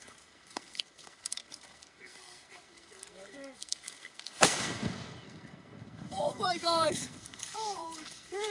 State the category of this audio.
Sound effects > Natural elements and explosions